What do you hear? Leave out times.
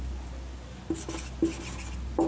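Marker pen writing on a whiteboard.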